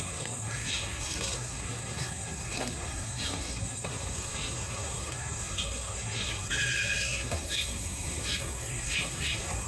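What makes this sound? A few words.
bird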